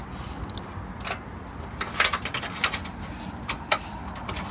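Metal end clamp being slid onto a solar panel mounting rail and seated against the panel frame: a few light metallic clicks and scrapes, clustered about two seconds in, with another sharp click near the four-second mark.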